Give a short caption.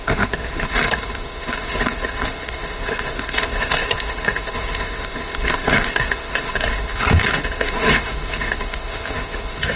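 Gila monster feeding on quail eggs in a dry-grass nest: scattered small clicks, crunches and rustles of grass and shell.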